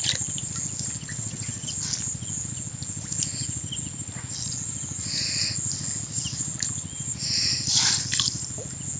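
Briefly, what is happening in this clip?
Water dripping and trickling off a wet gill net as it is hauled in by hand from shallow water.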